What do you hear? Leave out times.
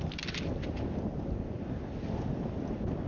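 Wind buffeting the microphone on open ice, a steady low rumble.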